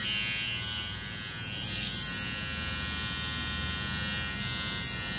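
Kemei KM-1974A cordless T-blade hair trimmer switched on and running, its motor and blade giving a steady buzz.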